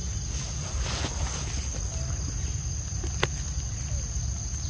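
Outdoor ambience: a steady high-pitched insect drone over a constant low rumble, with a single sharp click about three and a half seconds in.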